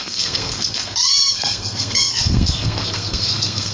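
A dog gives two short, high whines, the first about a second in and the louder of the two, each rising and falling in pitch, followed by a brief low sound.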